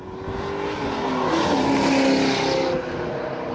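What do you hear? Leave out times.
Ford Mustang V8 accelerating hard past, engine pitch climbing through a gear change.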